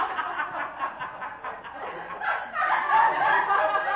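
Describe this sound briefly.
Audience laughing in a small theatre, in two waves.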